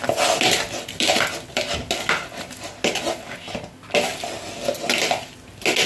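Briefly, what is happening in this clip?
A metal spoon stirring cubed mozzarella with herbs and seasoning in a bowl, with irregular clicks and scrapes as it knocks against the bowl's sides.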